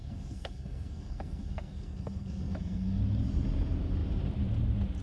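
Lifted pickup truck driving through a shallow creek ford over a concrete crossing and up onto gravel, heard from inside the cab: a steady low engine and tyre rumble that grows louder about halfway through, with scattered light clicks.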